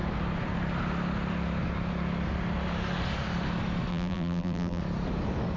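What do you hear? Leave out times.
Motorcycle engine running at a steady cruise with wind and road noise, heard from the rider's own bike.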